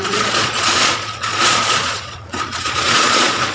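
Clear plastic bags crinkling and rustling as they are handled and lifted out of a styrofoam box, swelling and fading irregularly.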